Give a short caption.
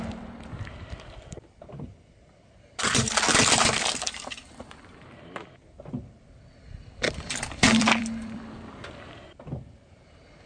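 A car tyre rolling over and crushing small toys and hard candy on asphalt, such as a toy truck and a wrapped lollipop.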